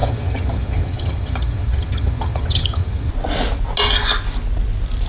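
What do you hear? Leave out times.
Close-up eating sounds: chewing, with a fork and knife clinking and scraping on a plate. There are sharp clinks now and then.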